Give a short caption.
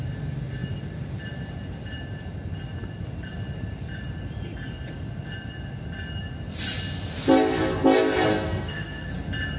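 Freight train with KCS SD70ACe and ES44AC diesel locomotives approaching and passing.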